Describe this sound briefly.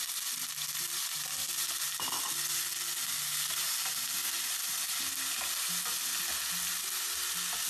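Diced tomatoes sizzling and frying in hot oil with cumin seeds in a nonstick pan, stirred with a silicone spatula.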